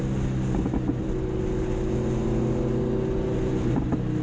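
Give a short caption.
Big-bike motorcycle engine running while riding, its pitch rising and falling repeatedly as the bike speeds up and slows down.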